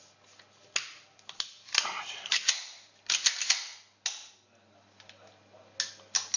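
Korth PRS .45 ACP pistol being put back together by hand: the slide is fitted onto the frame and worked, giving a run of sharp metallic clicks and clacks, densest around the middle, with two more clicks near the end.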